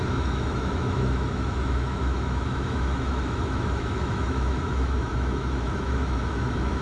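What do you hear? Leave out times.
Turboprop airliner's engine and six-bladed propeller running at taxi power, heard inside the cabin by the window: a loud, steady drone with a low throb and a few steady higher tones.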